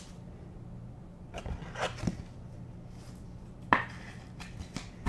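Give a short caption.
Bowman Chrome baseball cards being flipped through by hand: a few soft slides and clicks of card stock.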